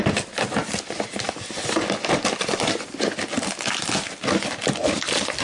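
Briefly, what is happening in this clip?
Clear plastic shrink-wrap being torn and crumpled off a cardboard trading-card collection box.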